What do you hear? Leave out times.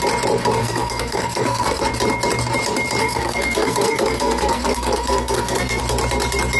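A metal fork beating coffee powder, sugar and water in a glass bowl: a fast, steady clatter of the fork against the glass as the mixture is whipped into a foam.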